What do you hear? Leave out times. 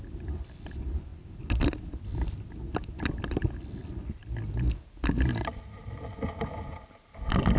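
Underwater recording of water noise and jostling around a submerged camera rig, with scattered clicks and knocks.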